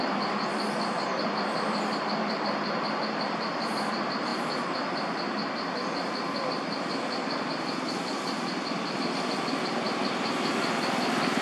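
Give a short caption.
Forest ambience of insects.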